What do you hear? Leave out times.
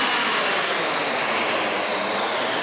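Two jet airliners passing low overhead on landing approach, one after the other.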